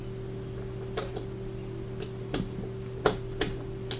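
Cartridges being pressed one-handed into a Walther PPK magazine: a handful of sharp, irregular metallic clicks, the loudest about three seconds in, over a faint steady hum.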